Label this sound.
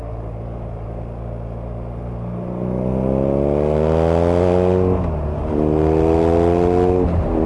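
motorcycle engine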